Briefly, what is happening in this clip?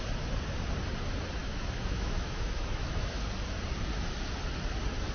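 Steady rushing roar of a tall waterfall plunging into its pool.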